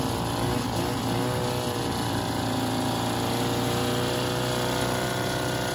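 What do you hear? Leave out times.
Vintage Ski-Doo snowmobile's two-stroke engine running at a steady speed while riding.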